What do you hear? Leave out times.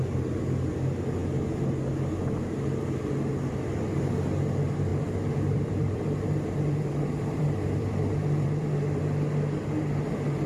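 Passenger train under way, heard from a carriage window.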